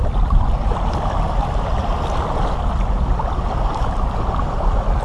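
Steady wind rumbling on an action camera's microphone, with small waves lapping at a rocky shoreline.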